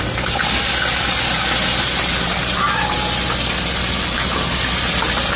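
Pork deep-frying in hot oil in a large wok, a steady sizzle, with a few scrapes and clinks of a metal spatula stirring it.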